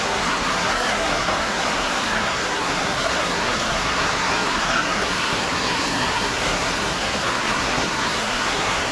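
Water gushing steadily out of the end of an enclosed tube water slide into the splash pool, a constant rushing splash.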